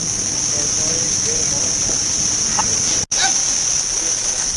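Steady high-pitched drone of insects in tropical riverside forest, cut off for an instant a little over three seconds in before carrying on unchanged.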